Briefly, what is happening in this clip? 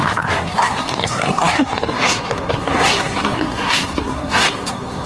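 A German shepherd and a Boston terrier making play-fight noises as they tug at a ball held between their mouths: a quick, irregular run of short, noisy sounds.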